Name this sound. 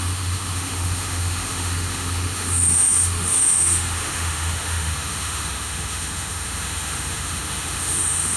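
outboard motor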